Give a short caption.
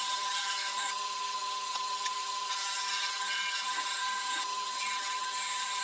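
Benchtop disc sander running with a steady hum while the inside edge of a hardwood handle blank is sanded against its disc.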